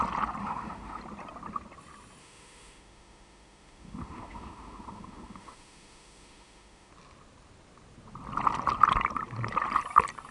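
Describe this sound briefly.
Scuba diver breathing through a regulator underwater.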